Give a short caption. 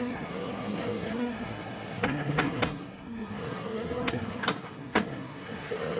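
Caterpillar 340F hydraulic excavator running, its diesel engine and hydraulics giving a steady whine, as the boom and bucket swing. Scattered clanks and knocks of metal and rubble.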